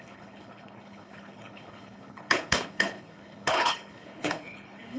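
A metal spatula scraping and knocking against an aluminium kadai as a thick vegetable curry is stirred: about six sharp scrapes and knocks in the second half. Underneath is a steady low hiss of the curry simmering.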